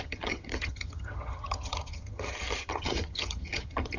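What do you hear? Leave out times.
Close-miked eating sounds: crunchy bites and chewing of sauced fried chicken, in a quick irregular run.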